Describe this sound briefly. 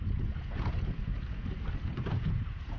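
Wind buffeting the microphone in a steady, gusting rumble, with scattered short knocks and slaps of small waves against the boat's hull.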